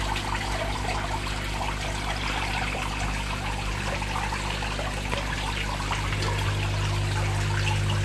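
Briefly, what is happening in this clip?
Steady trickling and splashing of water returning into a koi pond from its filter outlet and waterfall, with a low steady hum underneath.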